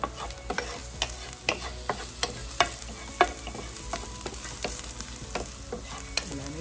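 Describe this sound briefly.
Stir-frying in a pan: a utensil clicks and scrapes against it.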